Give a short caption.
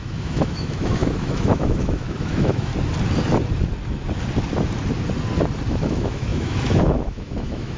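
Loud, steady rumble of a passing or running vehicle.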